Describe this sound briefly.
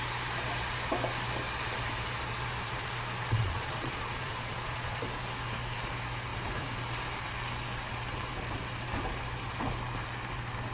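Longaniza sausage and diced pineapple sizzling steadily in a frying pan, with pineapple juice just poured in. They are stirred with a spatula that clicks against the pan a few times.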